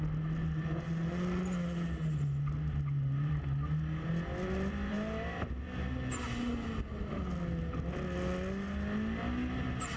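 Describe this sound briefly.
Nissan 180SX engine heard from on board, revving up and falling back again and again under hard throttle as the car is thrown through tight turns.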